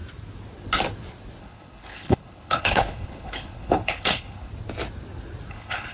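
A few quiet, sharp clicks of bamboo double-pointed knitting needles knocking together and against a wooden table as they are pulled from a finished beanie and set down. There is one click about a second in, a quick cluster in the middle and two more a second later.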